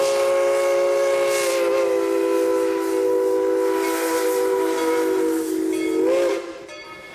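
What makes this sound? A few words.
steam whistle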